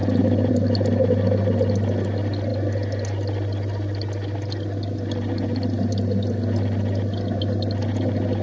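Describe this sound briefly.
Aquarium water circulation: a steady low electrical hum from the pump with water pouring and churning over it.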